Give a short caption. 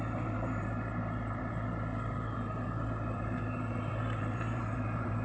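Heavy diesel engines running steadily, a CAT excavator and a light dump truck close together, giving a constant low hum whose pitch does not change.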